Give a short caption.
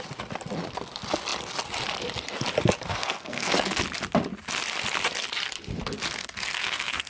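Foil trading-card pack wrappers of a 2020 Bowman Draft Jumbo box being torn open and crinkled, almost continuously with short pauses, as the packs are opened one after another.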